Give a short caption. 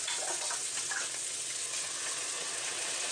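Mushrooms, garlic and spinach frying in butter and olive oil in a hot pan: a steady sizzling hiss.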